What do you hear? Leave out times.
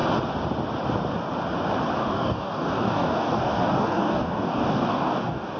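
Ocean surf breaking and washing up the beach: a steady rush that swells and eases slightly, with wind on the microphone.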